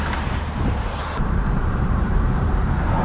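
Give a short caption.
SUV engine running steadily as it tows a boat trailer away from a standstill.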